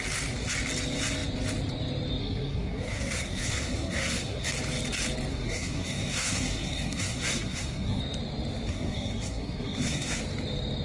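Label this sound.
dog footsteps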